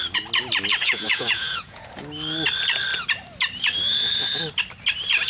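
Birds calling: high-pitched calls held for about a second at a time, alternating with quick runs of short sharp chirps, about seven a second. A lower, wavering cry comes in about one and a half seconds in.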